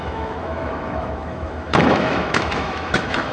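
Aerial fireworks display: one loud shell burst about halfway through, followed by four smaller, sharper cracks over the next two seconds.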